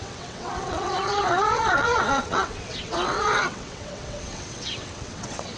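A drawn-out, wavering animal call lasting about two seconds, followed by a shorter one about a second later.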